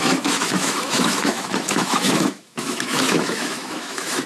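Cardboard box and packaging of a metal detector being handled and rummaged through: irregular rustling, scraping and light knocks, with a brief break just under two and a half seconds in.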